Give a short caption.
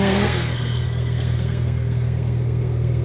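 An engine idling steadily.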